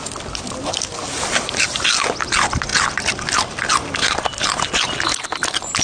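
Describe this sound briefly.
Dogs crunching and chewing raw carrots: bouts of sharp, irregular crunches with short quieter pauses between them.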